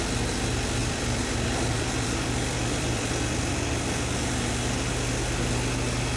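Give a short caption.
Hydraulic elevator car travelling.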